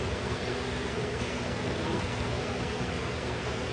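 Steady background hiss with a faint low hum and no distinct events: the room noise of the training hall.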